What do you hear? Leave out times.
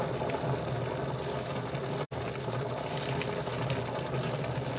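Steady hum of a kitchen fan running over the stove, with a few light clinks of a utensil against the pan.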